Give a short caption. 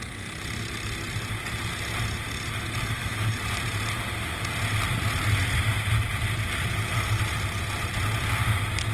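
Go-kart engine running at racing speed, heard from on board, over a steady hiss of wind and tyre spray from the wet track.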